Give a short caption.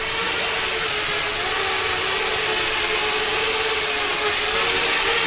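7-inch FPV quadcopter's brushless motors and 6-inch propellers whining in flight, the pitch wavering slightly with the throttle. The sound grows louder as the drone passes close.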